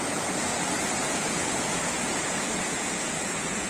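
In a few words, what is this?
stream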